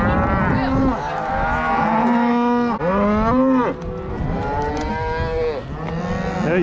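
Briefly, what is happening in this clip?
A herd of cattle mooing, many calls overlapping almost without a break, over a steady low noise.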